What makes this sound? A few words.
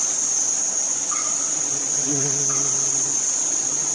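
insect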